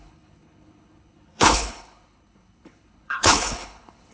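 Two pistol shots from a Smith & Wesson .40-calibre compact pistol, about two seconds apart, each a sharp crack with a short echoing tail.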